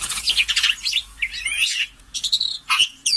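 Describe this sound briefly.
Red-billed blue magpies calling without a break: a busy run of harsh chattering calls, sharp clicks and short gliding whistles.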